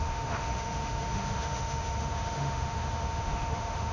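A songbird in the background repeating a quick, even series of short high notes, about six or seven a second, that stops about two seconds in. Under it runs a steady low rumble and a constant thin electrical whine.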